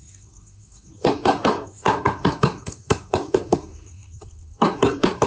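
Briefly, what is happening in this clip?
Clear slime being squeezed and pressed by hand, giving rapid runs of small clicking pops.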